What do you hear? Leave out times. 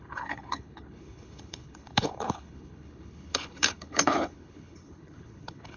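Aluminium moka pot and metal camp utensils being handled on a table: scattered clinks and knocks, with water being poured, while coffee is made.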